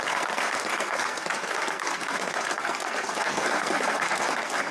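A roomful of people applauding: many hands clapping at once, steady throughout.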